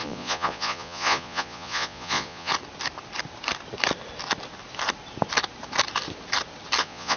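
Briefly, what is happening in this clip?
Hand tool digging repeatedly into stony soil.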